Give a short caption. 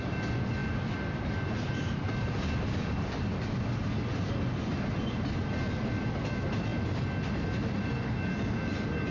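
BNSF double-stack intermodal container train rolling past at steady speed: a continuous loud rumble of steel wheels on rail with rapid clicking, and a thin steady high whine over it.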